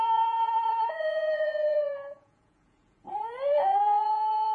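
Basenji yodel-howling. A long held note breaks down to a lower pitch about a second in and fades out. After a short pause, a second call slides up and is held.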